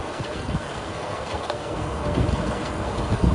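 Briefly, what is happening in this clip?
Wind buffeting the microphone.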